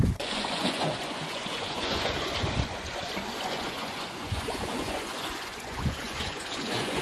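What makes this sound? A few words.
wind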